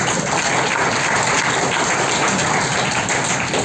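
Audience applauding: a dense patter of many hands clapping that starts suddenly and thins out near the end.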